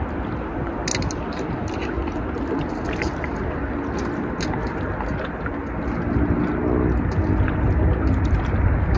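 Steady outdoor background noise with scattered small clicks and brief faint hums. A low rumble grows louder about six seconds in.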